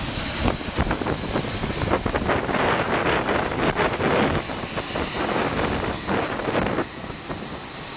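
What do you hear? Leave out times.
Steady machinery drone of airport apron equipment around a parked airliner, with wind gusting on the microphone.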